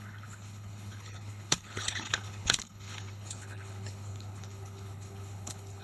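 Camera handling noise: a few sharp clicks and knocks, the loudest about two to three seconds in, as the camera is turned on its arm mount, over a steady low hum.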